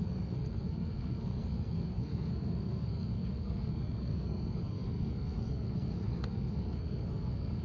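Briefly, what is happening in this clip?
Steady cabin noise inside an Airbus A350-1000 in flight: a deep, even rumble of airflow and the Rolls-Royce Trent XWB engines, with a faint steady high whine above it.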